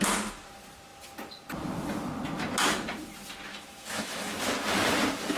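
A front-loading tumble dryer's door being opened: two sharp clicks right at the start and another about two and a half seconds in. A soft rustling follows as the down duvet is handled in the drum.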